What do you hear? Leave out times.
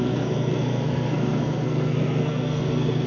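Diesel dump truck engine idling.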